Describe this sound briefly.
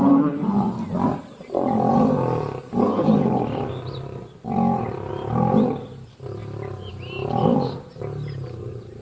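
Two Asiatic lions fighting.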